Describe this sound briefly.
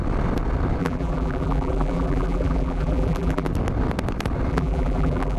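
Heavy wind rushing over the microphone on a Honda SP160 motorcycle held at its top speed of about 105 km/h in fifth gear, with the engine and road noise running steadily beneath.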